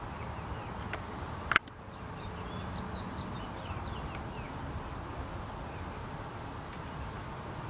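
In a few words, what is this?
outdoor ambience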